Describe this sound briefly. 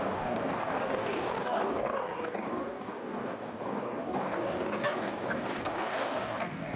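Skateboard wheels rolling over paving: a steady rolling rumble with a few sharp clicks along the way.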